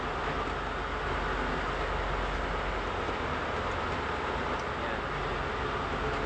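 Fishing boat's engine running steadily while under way, a constant loud drone that does not change.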